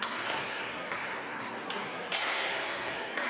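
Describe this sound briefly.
Ball hockey play: repeated sharp knocks of sticks striking the ball and the concrete floor, with the hard plastic ball clacking around, echoing in the hall.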